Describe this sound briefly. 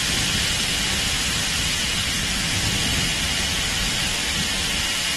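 Flexwing microlight trike's engine throttling up.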